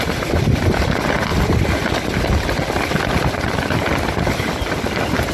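Strong gusty wind buffeting the microphone in irregular rumbles and crackles, over choppy lake water splashing against the shore.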